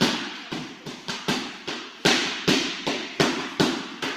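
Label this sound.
punches on pads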